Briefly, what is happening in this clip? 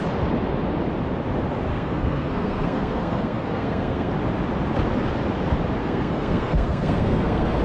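Whitewater rapids rushing in a steady loud wash, with wind buffeting the microphone of a life-vest-mounted camera.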